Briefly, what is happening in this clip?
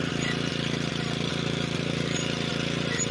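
Honda FJ500 walk-behind rotary tiller, its single-cylinder four-stroke Honda GX160 engine running steadily under load while the tines churn the soil.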